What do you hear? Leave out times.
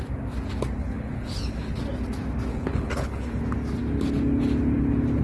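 Tennis racquets striking the ball in a rally.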